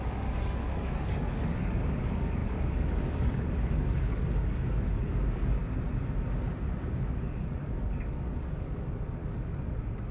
A boat going out the Varennes-Sur-Seine sluice. In first, the doors opening ; after the boat is passing by on the Seine river. The boat is called Odysseus. Shipmasters are Françoise and Martial.
La Grande-Paroisse, France